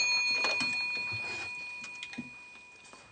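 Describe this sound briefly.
Early candlestick telephone's electric bell ringing: a fading ring, a few soft knocks.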